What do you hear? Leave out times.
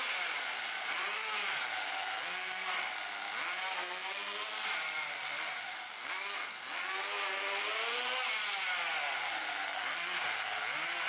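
Tamiya TGX 1/8-scale RC car's two-stroke nitro glow engine revving up and down over and over as the car is driven around.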